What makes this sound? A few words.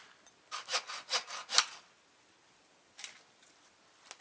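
hand saw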